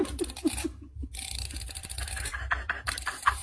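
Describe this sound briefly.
A cat licking and smacking its mouth at a green stick held to it.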